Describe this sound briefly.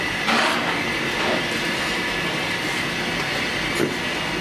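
Steady drone of commercial kitchen equipment, holding a few constant tones, with occasional clinks and scrapes as handfuls of rice are scooped from a steel bowl and tipped into a large pan of broth.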